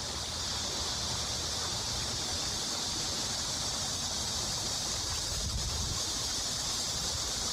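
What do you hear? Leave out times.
Steady rush of water from a nearby weir cascade, a bright hiss that slowly grows louder.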